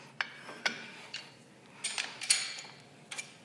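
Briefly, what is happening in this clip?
Irregular light metal clicks and clinks as a metal part is turned and seated by hand against the steel jaws of a four-jaw lathe chuck, over a low steady hum.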